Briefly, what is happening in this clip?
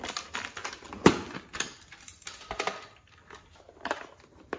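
Thin clear plastic bags crinkling and crackling in irregular bursts as soft modeling clay is squeezed and peeled out of them, with a few sharp clicks.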